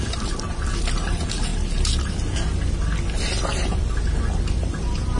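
Wet squishing and sticky smacking of rice and dal mixed by hand and eaten, with scattered sharp clicks, over a low steady rumble.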